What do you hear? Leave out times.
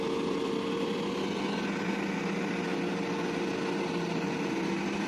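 Mitsubishi Fuso truck's diesel engine running hard at high revs under load as it churns through deep mud.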